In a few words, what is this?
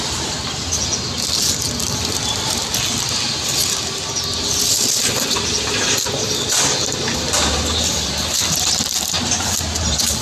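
selfie stick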